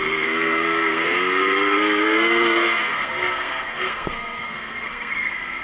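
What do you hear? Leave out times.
Small two-stroke moped engine running under way.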